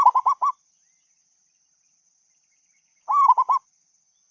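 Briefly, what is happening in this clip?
Zebra dove (perkutut) cooing.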